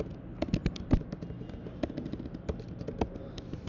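Typing on a computer keyboard: a quick run of sharp key clicks in the first second or so, then lighter, scattered key taps.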